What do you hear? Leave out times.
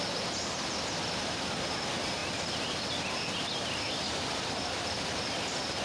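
Dusk lakeside ambience: a steady high-pitched insect trill.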